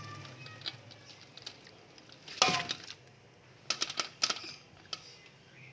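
Steel bowl knocking and clinking against a metal cooking pot as part-boiled rice is tipped out of it into sugar syrup: scattered light clinks, a sharp knock about two and a half seconds in, and a quick run of clinks a little after.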